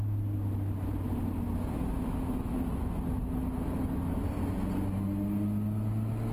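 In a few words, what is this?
car engine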